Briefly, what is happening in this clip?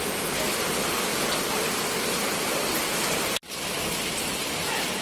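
Steady rain falling, an even hiss.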